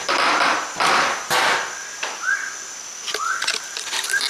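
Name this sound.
footsteps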